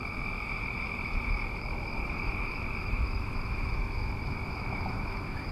Freedom, MD, USA - The Sunken Hum Broadcast 150 - Watching Lightning Bugs and Listening to Crickets - 30 May 2013
The sounds on the backproch of my brother's house in Maryland.
Maryland, United States of America, 29 May, 22:00